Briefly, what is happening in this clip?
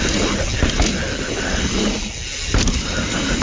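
Mountain bike riding over a dirt pump track: tyres rolling on dirt and dry leaves, the rear hub's freewheel ratcheting while coasting, and steady rushing noise on the camera, with a few sharp knocks as the bike lands over the rollers.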